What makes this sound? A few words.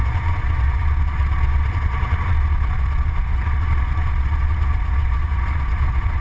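kart engine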